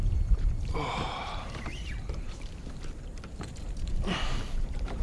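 Wind buffeting the microphone, with two short breathy grunts from an angler fighting a hooked redfish, about half a second in and again near the end.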